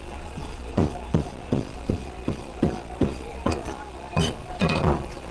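Kitchen knife slicing raw sea squirt flesh, the blade knocking on a plastic cutting board about two to three times a second, with the loudest knocks near the end.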